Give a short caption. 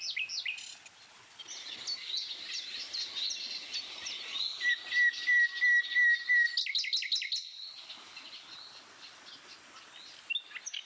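Several songbirds chirping and singing, their calls overlapping: short whistled notes, runs of quickly repeated notes and fast trills.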